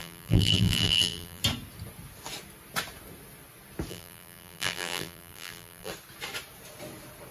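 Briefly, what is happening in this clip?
Locking C-clamp pliers being handled, opened and snapped onto a radiator support's sheet-metal flanges: scattered metallic clicks and clanks.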